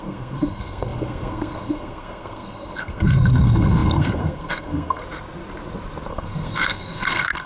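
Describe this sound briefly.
A scuba diver breathing through a regulator underwater.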